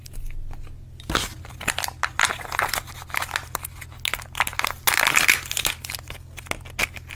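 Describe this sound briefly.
Crinkling and crackling of Kinder Joy egg packaging in hand: foil lid and plastic wrappers. Scattered light crinkles and clicks for most of the time.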